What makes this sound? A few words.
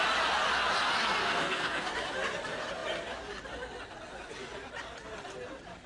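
audience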